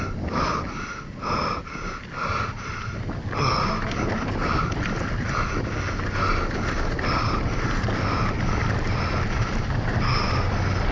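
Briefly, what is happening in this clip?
Wind rushing over the microphone during a fast mountain-bike descent.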